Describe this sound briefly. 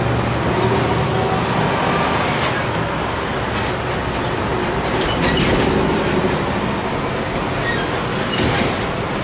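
Road traffic at an intersection: a diesel truck's engine running and pulling away, with other vehicles passing.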